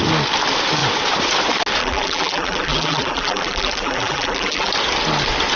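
Pigs, sheep and dogs eating from shallow baskets: a steady crackle of chewing and rooting through the food, with short low pig grunts every second or so.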